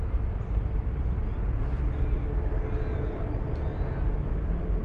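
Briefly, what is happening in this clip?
City park ambience: a steady low rumble of urban traffic, with faint scattered bird chirps.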